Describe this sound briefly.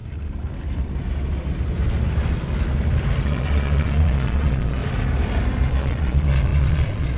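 Propeller aircraft flying low past the crowd, a steady drone of piston engines whose pitch slides slowly as they pass.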